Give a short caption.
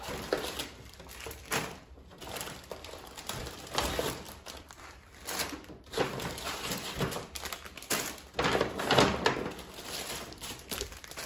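Paper grocery bag and plastic-wrapped food packets rustling and crinkling as groceries are unpacked, with irregular knocks as items are set down on the kitchen counter.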